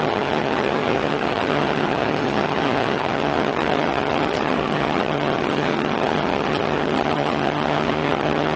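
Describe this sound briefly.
Industrial blade-grinding machine running: a steady, loud mechanical noise with a low hum.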